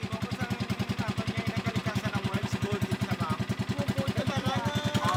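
Small boat's engine running steadily with a rapid, even chugging beat.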